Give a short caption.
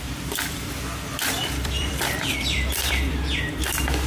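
A plucked chicken being cut apart on an upright boti blade.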